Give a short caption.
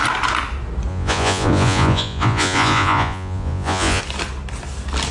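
Hands handling packing materials: plastic sleeves and paper rustling and crinkling, with many quick light taps and clicks as cards and small items are set down and sorted.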